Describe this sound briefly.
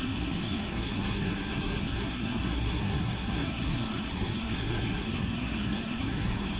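A steady low hum with a faint hiss above it, with no distinct events.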